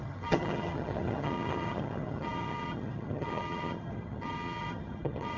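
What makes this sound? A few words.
car alarm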